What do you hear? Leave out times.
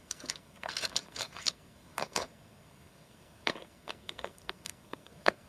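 Handling noise from hands on the phone and toys.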